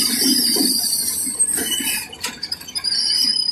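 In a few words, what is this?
cotton machine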